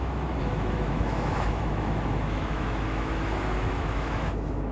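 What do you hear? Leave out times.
Car driving at road speed, heard from inside the cabin.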